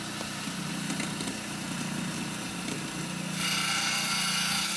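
Wet saw's diamond blade spinning with a steady motor hum; about three and a half seconds in, the blade starts biting into a piece of agatized coral and a louder hiss of stone being cut joins in.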